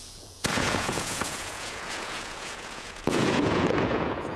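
A Pyroland BKS 1 single-shot firework shell tube (Bombenrohr, 25 g net explosive mass) firing. The shell launches from the tube with a sharp thump about half a second in. About two and a half seconds later it bursts overhead into stars with a bang. Each report is followed by a long fading echo.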